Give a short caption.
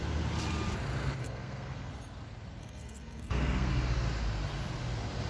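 Motor vehicle engines and street traffic in a steady low rumble.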